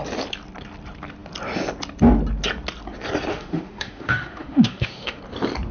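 Close-miked eating sounds of chicken curry and rice eaten by hand: chewing, lip smacking and wet mouth clicks, with a low thump about two seconds in.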